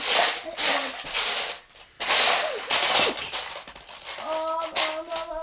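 Loose Lego bricks clattering in a plastic bin as a hand digs through them, in two long bursts. Near the end, a child hums a steady note.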